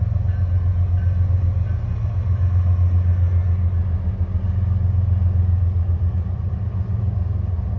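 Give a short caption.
BNSF diesel locomotives hauling a freight train past, their engines running with a loud, steady low rumble.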